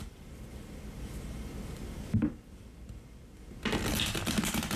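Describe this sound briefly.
Tarot deck being riffle-shuffled by hand, again and again.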